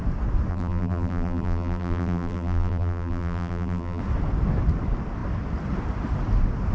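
Wind buffeting the microphone: a steady low rumble that swells and eases a little.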